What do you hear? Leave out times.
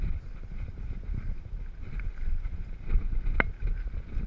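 Mountain bike riding down a rough dirt singletrack: a steady low rumble of wind on the microphone and tyres on the ground, with frequent sharp rattles and knocks from the bike jolting over bumps.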